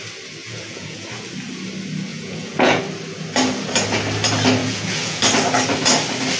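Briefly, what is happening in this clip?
Steel spatula knocking and scraping against a steel kadai as grated cabbage is stirred over the flame.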